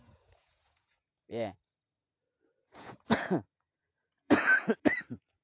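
A man's coughing and throat-clearing: a short grunt about one and a half seconds in, then a harsh voiced cough, and a quick fit of several sharp coughs near the end.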